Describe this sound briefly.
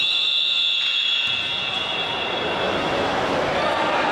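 Basketball game on a hardwood gym floor in a large hall: the ball bouncing, sneakers squeaking and players calling out.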